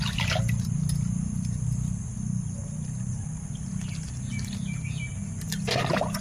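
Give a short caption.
Water poured from a small clay cup onto loose soil around a sapling, trickling and splashing.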